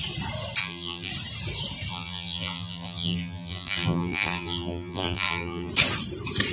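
Hands working garden soil while planting yacon: scattered sharp clicks and knocks, the loudest about six seconds in, over a steady high insect drone.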